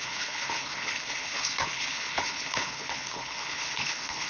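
Ground beef sizzling in a non-stick frying pan as a wooden spoon stirs and breaks it up. There are several sharp knocks of the spoon against the pan, the loudest about two seconds in.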